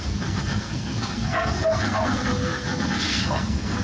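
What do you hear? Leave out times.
A dog making short, repeated pitched sounds in three or four clusters, over a steady low background rumble.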